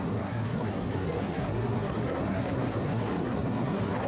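Street background noise: a steady traffic hum with faint murmuring voices.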